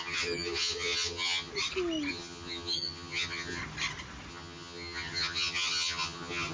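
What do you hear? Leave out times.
A flock of rainbow lorikeets calling.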